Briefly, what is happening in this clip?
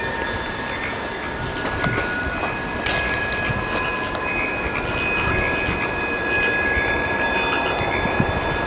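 A distant diesel freight train with four locomotives running past, a steady rumble with thin, high steady squeals drawn out over it.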